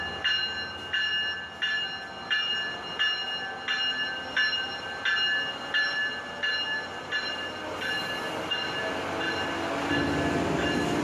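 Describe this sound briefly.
Tri-Rail diesel commuter train departing.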